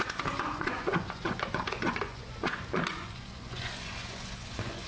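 Diced pancetta tipped from a plastic tray into a pan of hot tomato and aubergine sauce, with a quick run of clicks and knocks from the tray and spoon against the pan, then a steady sizzle as the pancetta is stirred in from a little before four seconds.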